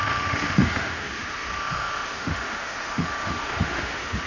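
Washing (wet-dry) vacuum cleaner running with a steady motor whine, sucking up spilled dry cat food and water from the floor, with several low knocks as the head is pushed about.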